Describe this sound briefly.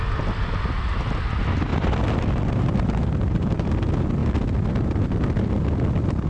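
Heavy wind buffeting on the microphone with tyre and road noise from a car driving at highway speed, steady throughout.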